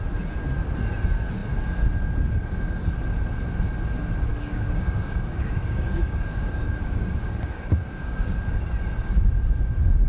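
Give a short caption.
Wind buffeting the microphone.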